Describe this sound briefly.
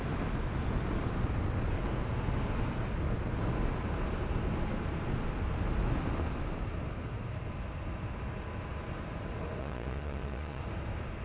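Motorcycle ride noise recorded on the bike: a steady rushing sound of engine and road.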